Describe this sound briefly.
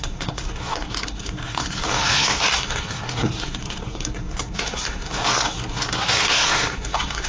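Trading-card pack wrappers crinkling and tearing as packs are ripped open by hand. It is a running stream of small clicks and rustles, with a few louder crinkling swells.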